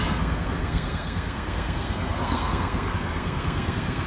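First-generation Honda Vision scooter's fuel-injected single-cylinder engine idling steadily, a low even rumble.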